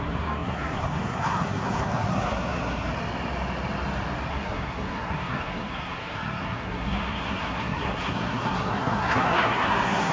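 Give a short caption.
Cars driving past on a wet street, their tyres hissing on the wet asphalt.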